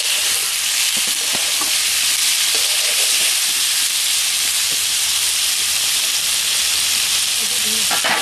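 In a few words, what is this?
frying food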